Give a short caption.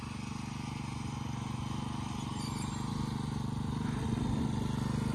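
Troy-Bilt riding lawn mower's small engine running steadily as the mower is driven, growing steadily louder.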